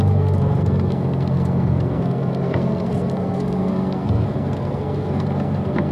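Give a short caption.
Chevrolet Corvette Grand Sport's 6.2-litre V8 heard from inside the cabin on a wet track. The engine note falls as the car slows.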